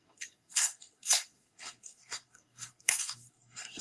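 A person chewing crunchy raw vegetables close to the microphone, with crisp crunches about twice a second. The loudest crunches come a little over a second in and again about three seconds in.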